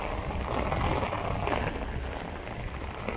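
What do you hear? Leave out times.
Heavy rain pattering on pavement and on an umbrella overhead, a steady hiss that swells louder a couple of times.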